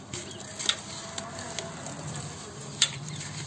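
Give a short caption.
Wet sand clumps being squeezed and crumbled by hand in a basin of water.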